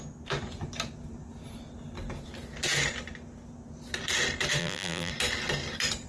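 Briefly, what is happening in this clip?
Hand-worked clamp hardware on a metal pinball playfield rotisserie: a plastic star knob being unscrewed from a threaded stud and a metal plate lifted off, giving scattered clicks, rattles and scrapes.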